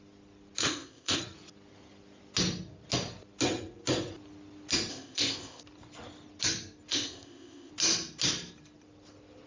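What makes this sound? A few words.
torque wrench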